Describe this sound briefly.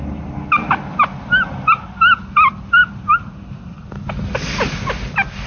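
Two-week-old Chihuahua puppies squeaking.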